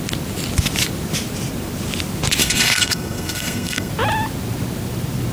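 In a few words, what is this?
kitten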